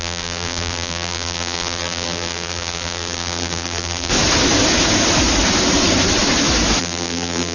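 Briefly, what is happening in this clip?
Hot air balloon inflation: a loud, steady roar of air being blown and heated into the envelope, with a low engine rumble beneath from the inflator fan, as the burner heats the air going into the envelope.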